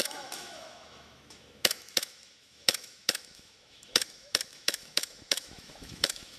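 KWA LM4 gas-blowback airsoft rifle firing semi-auto: one sharp pop at the start, then after a pause about a dozen more, roughly three a second.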